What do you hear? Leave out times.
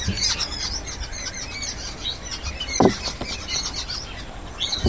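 Small birds chirping and chattering steadily in the background, with a few sharp clicks and knocks standing out now and then.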